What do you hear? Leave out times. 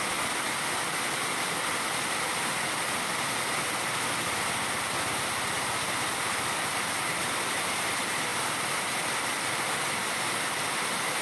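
Water spilling over a low concrete weir: a steady rushing splash of falling water.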